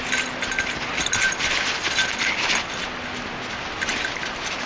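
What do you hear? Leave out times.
Dogs snuffling with their noses down in snow, amid scattered short crunches and scrapes of snow as they dig and root about.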